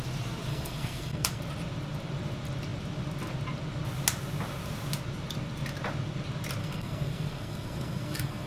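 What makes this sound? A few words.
egg cracking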